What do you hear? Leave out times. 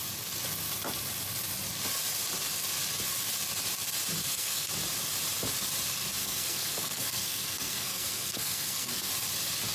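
Mixed vegetables sizzling in hot oil in a deep pan as they are stir-fried with a spatula, with a steady hiss and scattered clicks of the utensil against the pan.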